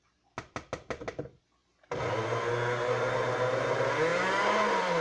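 Countertop blender motor running for about three and a half seconds with the pastry dough clumped and stuck on its blades, so the blades turn without mixing it; its hum wavers up and back down near the end. Before it starts, a quick run of about six clicks.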